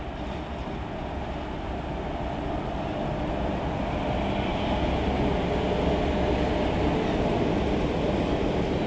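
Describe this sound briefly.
Passenger train hauled by a WAG-7 electric locomotive rolling past close by on the track.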